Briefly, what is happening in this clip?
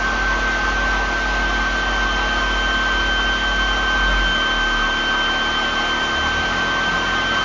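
Steady rush of a shop ventilation blower with a fixed high whine.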